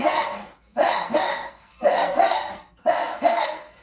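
A person's forceful breathy exhales or grunts of exertion, about one a second and evenly spaced, in time with workout moves.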